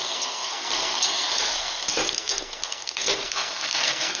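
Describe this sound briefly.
Live webfoot octopus sizzling and crackling on a hot electric grill's wire rack, with sharp clicks of metal tongs against the grate as the octopus are laid down and pressed.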